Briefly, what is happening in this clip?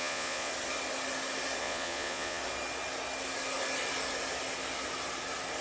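Handheld hair dryer running steadily as it blow-dries long wet hair: a continuous rush of air over a low, steady motor hum.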